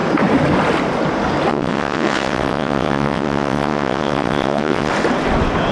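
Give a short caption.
Kayak being paddled on a river: water splashing and rushing along the hull with paddle-blade strokes, a few light knocks, and wind buffeting the microphone.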